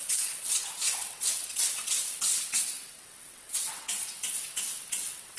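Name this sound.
spray bottle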